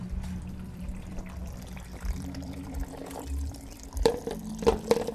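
Water running from a bamboo pipe into a plastic basin, with three sharp knocks a little past the middle as a pan and bowl are handled at the basin.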